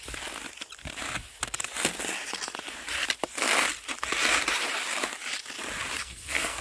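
Footsteps crunching in snow, one step after another at an irregular walking pace.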